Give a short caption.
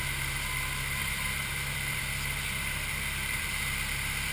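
Light piston aircraft's engine and propeller running steadily at cruise power, heard from inside the cockpit as an even drone with a steady hum.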